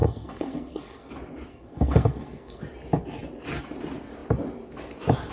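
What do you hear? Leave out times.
Kitchen knife knocking and scraping on a wooden chopping board while fish fillets are cut and skinned: irregular taps.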